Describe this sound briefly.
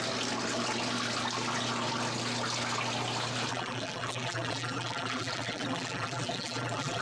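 Steady rush of running water from a model waterfall, over a steady low hum.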